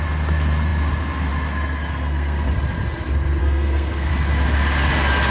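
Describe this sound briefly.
A side-loading garbage truck's diesel engine running as the truck drives up, growing louder as it comes close and passes.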